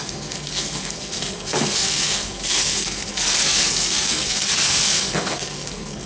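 Clear plastic wrapping being pulled off a long plastic LED light fixture, crinkling and rustling in several long surges, with a few sharp clicks among them.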